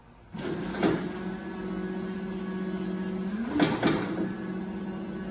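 Baumann EVS 50/16/40 electric four-way sideloader running: a steady electric whine starts about half a second in. Sharp clicks come about a second in, twice near four seconds and again near the end, and the whine shifts briefly just before the clicks near four seconds.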